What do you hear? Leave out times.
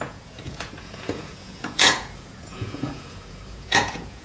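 Small metal parts of an old rusty box lock clicking and clinking against each other and the steel case as they are fitted in by hand: irregular sharp clicks.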